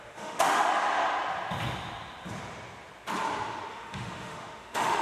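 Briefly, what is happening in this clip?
Racquetball rally.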